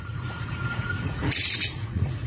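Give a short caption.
Caged spiderhunter calling.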